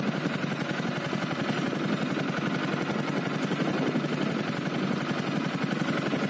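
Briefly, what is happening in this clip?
Small boat engine running steadily at low throttle, held slow for trolling a lure.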